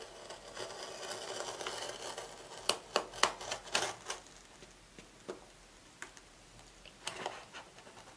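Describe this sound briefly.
Snap-off utility knife cutting through the packing tape and cardboard of a shipping box: irregular scratching and scraping with handling noise of the box, broken by a few sharp knocks.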